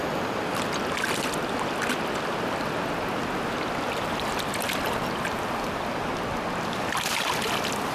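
River current flowing steadily around a wading angler, with a few short splashes. About seven seconds in, a hooked fish thrashes and splashes at the surface close by.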